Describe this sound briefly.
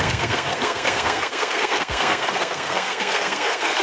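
Heavy rain falling in a steady downpour.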